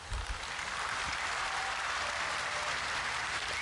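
Audience applauding, rising about a third of a second in and then holding steady; faint beside the speech.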